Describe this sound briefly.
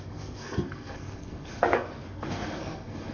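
Handling noises as a sealed sports-card box is unwrapped and handled: a few short rustles and knocks.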